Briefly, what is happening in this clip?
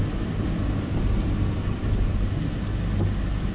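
Car driving on a rain-soaked road, heard from inside the cabin: a steady low rumble of tyres and engine, with a few short knocks.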